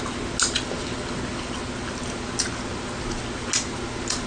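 Chewing, with a few sharp mouth clicks and smacks spread out about a second apart, over a faint steady hum.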